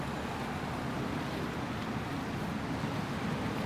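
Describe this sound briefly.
A steady rumble of boat engines and churning water.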